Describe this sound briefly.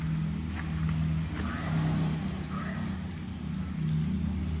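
Mahindra 475 DI tractor's diesel engine idling steadily, a low even rumble with a regular pulse.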